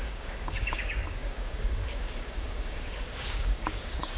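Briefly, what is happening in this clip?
Steady low rumble aboard a moving riverboat, with a few short, faint bird chirps over it.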